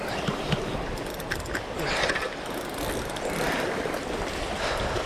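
Sea surging and washing against the rock ledge, with wind buffeting the microphone and a few light knocks.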